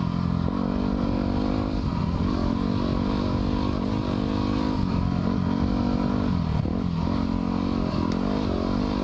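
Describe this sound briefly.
2010 Yamaha WR250R's 250 cc single-cylinder four-stroke engine running under way, its revs rising and falling as the throttle is worked.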